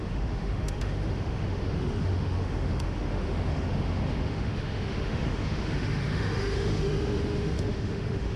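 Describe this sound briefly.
Wind rumbling on the microphone of a moving bicycle, mixed with city traffic. Motor vehicles pass close by.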